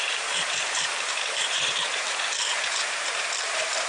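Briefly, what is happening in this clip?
Fingers stroking and scratching a brown tabby cat's head fur, a soft crackling rustle of fur and fleece blanket, with the cat purring faintly underneath.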